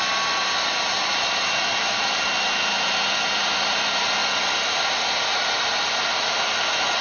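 Electric heat gun running steadily: a constant hiss of blown hot air with a faint, steady motor whine.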